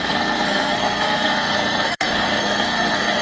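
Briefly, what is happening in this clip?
Nissan GA16 four-cylinder engine idling steadily. It runs quietly on a freshly replaced timing chain, without the scraping-metal noise it made before.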